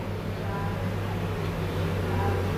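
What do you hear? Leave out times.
Inside a Thyssen hydraulic elevator car: a steady low hum.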